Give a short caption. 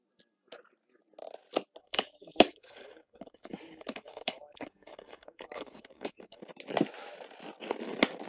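Toy figure packaging being torn open and crinkled.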